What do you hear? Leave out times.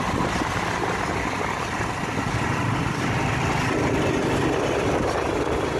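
Motorbike engine running while riding along a road, with wind rushing over the microphone.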